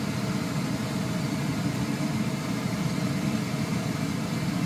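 Steady mechanical hum with an even hiss, kitchen background noise, holding at a constant level without knocks or clatter.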